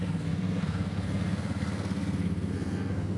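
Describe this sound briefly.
A column of motorcycles riding past, their engines running together in a steady low drone.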